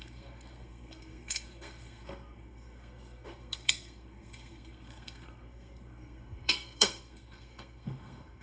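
A few sharp clicks and clacks of a plastic hand-held lime squeezer being worked and handled, the loudest a close pair about six and a half seconds in as it is set down on a ceramic plate, over a steady low hum.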